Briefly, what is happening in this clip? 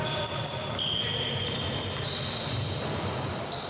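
Basketball being dribbled on a hardwood gym court, with high, repeated squeaks of players' shoes on the floor as they run and cut.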